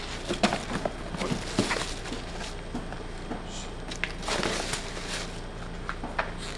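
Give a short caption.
Plastic box liner crinkling and rustling as packs of meat are pressed down into a cardboard box, in irregular bursts over a steady low hum.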